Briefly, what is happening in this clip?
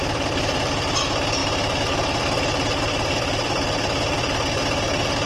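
John Deere tractor's diesel engine idling steadily, with an even pulsing throb. A couple of faint knocks sound over it.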